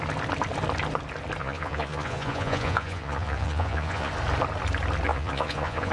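Food cooking in a pan on the stove: a steady crackling and bubbling, with a low hum underneath.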